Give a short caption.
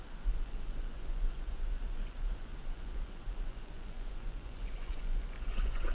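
Steady low rumble of wind on the microphone.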